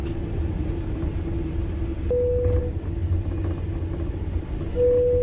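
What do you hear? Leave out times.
Boeing 787-9 airliner cabin noise.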